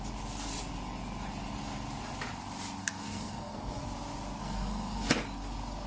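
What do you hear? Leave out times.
Tian Yuan quilt roll packing machine running.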